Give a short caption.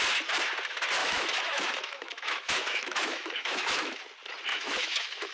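Rally car crashing off a gravel road, heard from inside the cabin: a continuous clatter of heavy impacts, scraping and smashing bodywork and windscreen glass as the car tumbles through the grass.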